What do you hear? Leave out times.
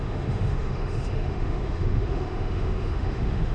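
Steady road and tyre noise inside the cabin of a Tesla electric car cruising at about 45–50 mph on a wet highway, with no engine note.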